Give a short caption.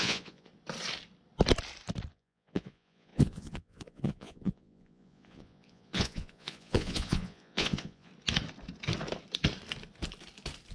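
Toy cars being stomped and crushed under heavy logger boots: many sharp cracks, crunches and thuds in quick succession as the toys break apart.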